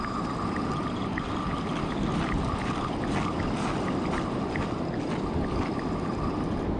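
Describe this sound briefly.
A Penn Clash spinning reel being wound in against a hooked fish, its gears giving a thin whine that comes and goes and a scattering of light clicks, over a steady wash of surf and wind on the microphone.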